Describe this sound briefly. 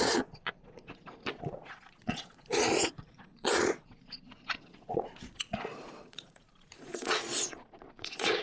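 Close-miked eating of spicy ramen noodles: several long, loud noodle slurps.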